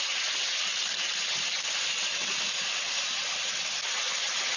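Food frying in hot oil in a pan, a steady sizzling hiss.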